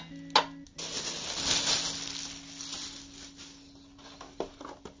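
Nonstick frying pans being handled and lifted out of a molded pulp cardboard packaging tray. Two sharp knocks come in the first second, then about two seconds of scraping and rustling against the pulp, and a few light clicks near the end.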